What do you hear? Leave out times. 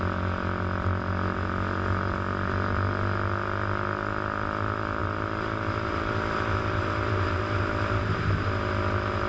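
Motorcycle engine running under way through traffic, its pitch shifting as it changes speed.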